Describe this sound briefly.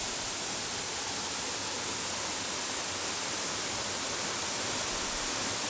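Steady rushing of a roughly 30 m waterfall plunging into its pool: a dense, even hiss, strongest in the high range.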